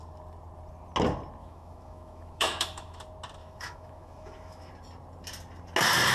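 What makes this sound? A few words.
cordless drill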